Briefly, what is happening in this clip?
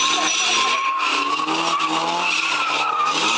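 Tyres skidding and squealing in a steady hiss as a stunt motorbike and a drifting Mazda MX-5 spin close together, with engines revving up and down underneath.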